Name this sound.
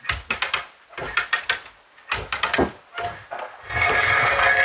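ratchet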